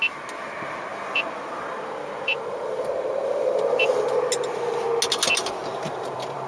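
Uniden R7 radar detector giving single, evenly spaced alert beeps about every second and a half while locked on a weak 24.035 GHz K-band signal from a Redflex camera van. A passing vehicle swells and fades in the middle, and a quick cluster of sharp clicks about five seconds in is the loudest sound.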